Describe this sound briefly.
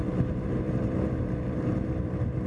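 Yamaha Ténéré 700's CP2 parallel-twin engine through its stock exhaust, under way at speed.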